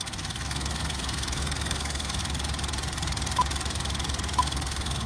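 Film projector running, a fast, even mechanical clatter that starts suddenly just after the opening. Three short beeps a second apart sound over it in the second half.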